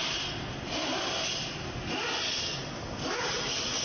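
Close rustling and rubbing noise that swells and fades about once a second.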